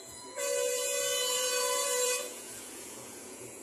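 A vehicle horn sounds one steady-pitched blast of about two seconds, starting about half a second in, over the hiss of roadside traffic.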